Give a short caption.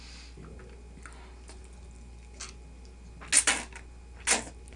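Someone eating udon from a bowl: soft chewing and small clicks.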